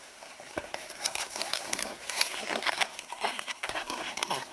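Rustling and crinkling of a fabric canteen pouch and plastic-wrapped kit items being handled and rummaged through, with many small irregular clicks and taps.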